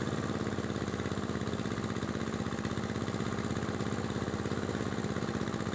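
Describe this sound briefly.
Engine-driven rice thresher running steadily while threshing rice, a constant machine hum.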